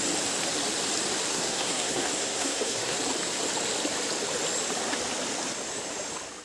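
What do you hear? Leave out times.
Steady rush of water from a shallow, rocky river running over stones.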